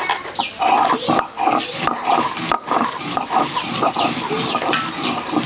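Stone roller rasping and knocking as it is rolled back and forth over chopped onions on a flat stone grinding slab (shil-nora), crushing them to paste. A few sharp stone-on-stone knocks stand out, and short high chirps come and go in the background.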